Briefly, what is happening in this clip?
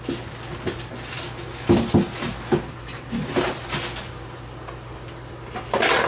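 Objects being moved and knocked about in a search for a container: a string of light knocks and clicks.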